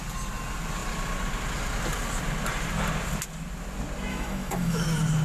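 Road traffic heard from inside a waiting car's cabin: a steady low engine hum, two sharp clicks, and, from about three-quarters of the way in, a louder low drone as a truck passes close by.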